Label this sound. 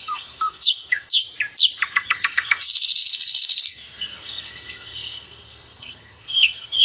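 songbird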